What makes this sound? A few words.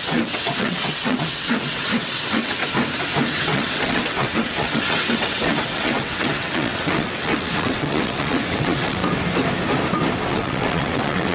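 steam locomotive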